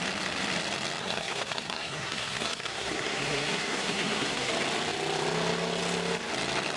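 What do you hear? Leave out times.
Several demolition-derby pickup truck engines running and revving at once, their pitch rising and falling, over a dense steady din.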